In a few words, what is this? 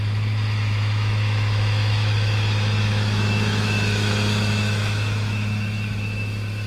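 tractor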